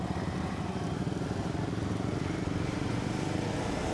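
Yamaha R15 single-cylinder motorcycle engine running as the bike pulls away in a group of motorcycles, its pitch rising a little near the end.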